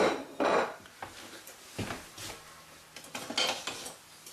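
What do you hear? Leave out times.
Kitchen bowls and utensils handled on a countertop.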